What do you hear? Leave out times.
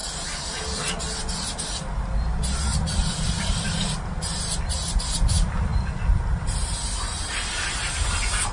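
Aerosol spray-paint can hissing in bursts, starting and stopping many times with short gaps between sprays, over an uneven low rumble.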